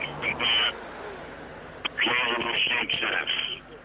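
Speech only: a man's voice coming over a phone or radio link, thin and cut off above the middle of the voice range, in a short burst and then a longer stretch of talk.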